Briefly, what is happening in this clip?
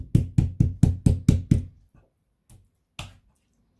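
Metal meat-tenderizer mallet pounding a pork slice on a wooden cutting board.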